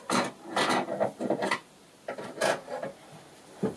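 Hands rummaging through craft supplies for a scrap of lace, heard as a run of irregular rustling and scraping rubs. A short low knock comes near the end.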